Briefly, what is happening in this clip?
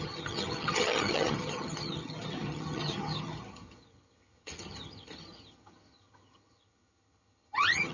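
Newborn puppies squeaking and whimpering while they nurse.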